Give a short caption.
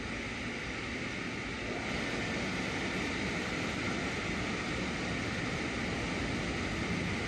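Drying blowers of a 2005 Istobal M12+ rollover car wash, blowing through its fixed roof drying nozzle.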